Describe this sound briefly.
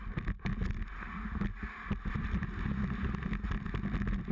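Snow-surf board sliding down a snowy slope, heard from a camera mounted on the board.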